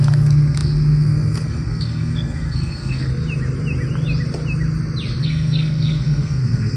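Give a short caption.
Small birds chirping in short quick bursts over a steady low background hum.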